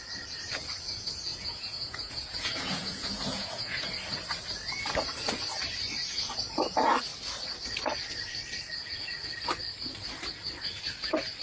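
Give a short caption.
Steady, high-pitched chirring of crickets and other jungle insects. Scattered sharp snaps and rustles of twigs and leaves break in now and then as an elephant strips foliage.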